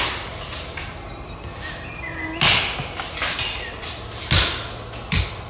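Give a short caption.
Sharp knocks of wood being struck by hand with a tool.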